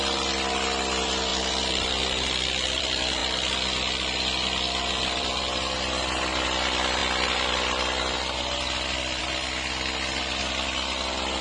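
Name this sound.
tractor engine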